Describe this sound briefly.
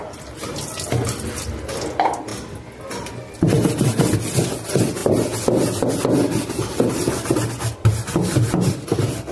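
Hand scrubbing the grimy floor of a top-loading washing machine's tub around the drive hub, with the pulsator removed.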